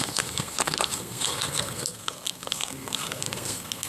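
Plastic food packaging crinkling in irregular, scattered crackles as it is handled.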